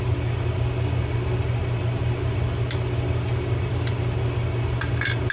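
Small metallic clicks of a Shimano Calcutta 700 reel's spool and frame being fitted together by hand: a single click about three seconds in and a quick cluster of clicks near the end. A steady low hum runs underneath.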